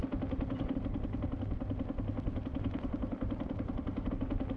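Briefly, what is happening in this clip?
A motor engine running steadily with a fast, even pulse, unchanging throughout.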